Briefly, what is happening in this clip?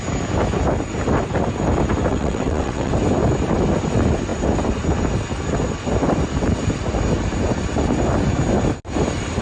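Wind buffeting the microphone on a moving boat, over the rush of water and the boat's engine.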